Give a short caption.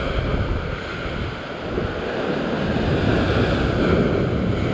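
Rough sea surf washing and breaking against a rocky shoreline, a continuous rush that swells louder a few times as bigger waves come in, with wind buffeting the microphone.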